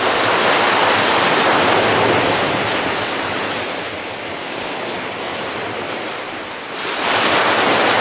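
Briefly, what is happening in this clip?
Small ocean waves breaking and washing up a sandy beach.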